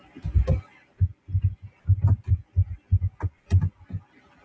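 Computer keyboard being typed on: irregular keystrokes, each a dull thud with a faint click on top.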